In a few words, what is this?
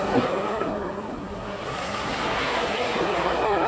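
waves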